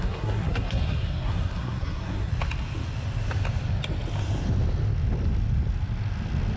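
Wind rumbling on the microphone of a road bike in motion, mixed with tyre and road noise, with a few sharp clicks.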